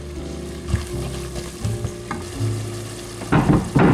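Diced carrots and onions sizzling in melted butter in a pot. There is a sharp knock at the start and a short louder clatter of stirring near the end.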